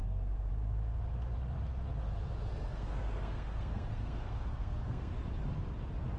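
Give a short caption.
Emergency vehicle siren.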